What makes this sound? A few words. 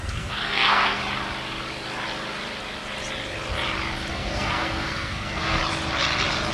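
airplane engine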